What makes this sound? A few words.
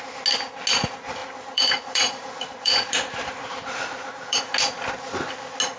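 engine crankshaft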